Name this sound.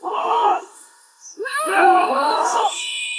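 singing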